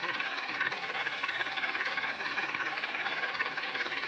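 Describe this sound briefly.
Home-movie film projector running: a steady, rapid mechanical clatter of the film-advance mechanism over the even hum of its motor.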